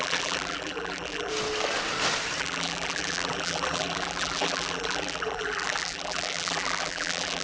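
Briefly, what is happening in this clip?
Water sloshing and branches and leaves rustling and crackling as a jaguar drags a caiman carcass out of the river into dense brush, with short bird calls in the background.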